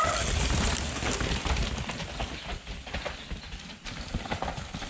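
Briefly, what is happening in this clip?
Mountain bikes rolling over a rocky dirt trail: knobbly tyres crunching on dirt and stones, with the bikes rattling.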